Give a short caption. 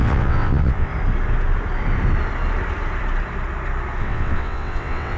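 Porsche Formula E race car's electric powertrain whining as it drives.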